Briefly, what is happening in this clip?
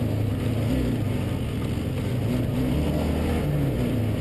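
Yamaha Raptor 700 sport ATV's single-cylinder engine pulling hard under throttle across sand, its pitch rising and falling as the rider works the throttle and gears.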